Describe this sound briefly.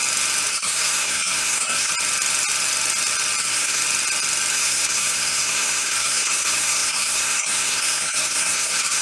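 A steady, unchanging mechanical whir with hiss, like a small motor running, with a few faint clicks.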